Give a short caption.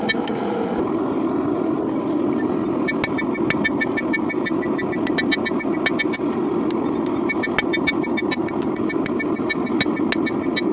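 Hand hammer striking a steel pipe wrench on an anvil in runs of sharp metallic blows, some ringing.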